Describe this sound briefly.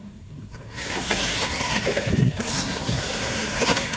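Radio-controlled monster truck running on a dirt course.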